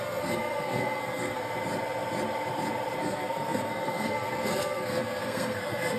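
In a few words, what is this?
metal lathe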